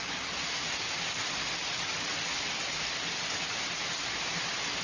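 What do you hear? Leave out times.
Steady rain falling on trees: an even, unbroken hiss.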